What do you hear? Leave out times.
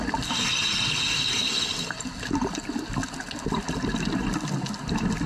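Scuba diver breathing through a regulator underwater.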